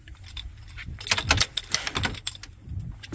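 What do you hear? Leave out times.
Light metallic clinks and knocks from fishing tackle as a hook is worked out of a redfish.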